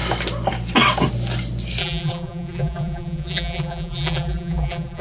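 A wooden craft stick stirring and scraping thick, wet plaster of Paris in a plastic bowl, making faint scattered ticks over a steady low hum. A short, loud sound, like a cough, stands out about half a second in.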